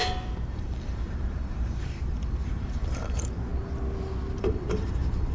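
Small metal drum-brake parts and hand tools clinking: one sharp metallic click just after the start, then a few faint taps a few seconds later, over a steady low rumble.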